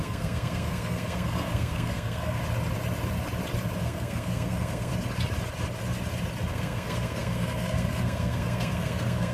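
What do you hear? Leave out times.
Kincaid 8-XP plot combine running steadily as it harvests a cereal plot: a steady engine drone with a faint steady whine from the machine above it.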